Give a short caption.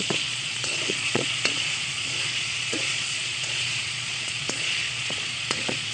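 Chicken pieces and garlic sizzling steadily in hot oil in a wok. Scattered clicks and scrapes come from metal tongs against the pan as the meat is turned.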